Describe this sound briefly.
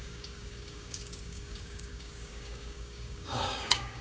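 Scattered metallic clinks and rattles of bolts, washers and a coil-over rear shock absorber being handled and fitted by hand.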